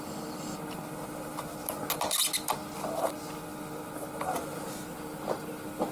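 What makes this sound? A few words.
tool taps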